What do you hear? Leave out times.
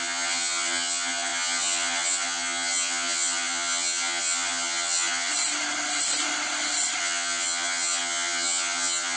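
Electric-motor-driven grinding wheel sharpening a band saw blade.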